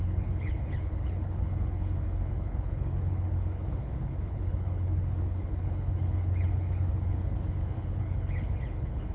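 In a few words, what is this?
bird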